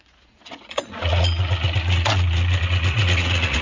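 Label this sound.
snowmobile engine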